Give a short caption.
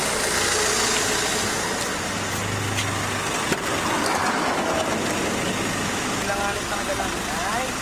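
A vehicle engine idling.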